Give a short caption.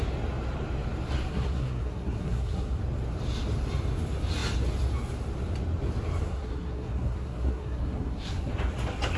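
Interior sound of a KiHa 40 diesel railcar under way: a steady low rumble of its diesel engine and wheels running on the rails.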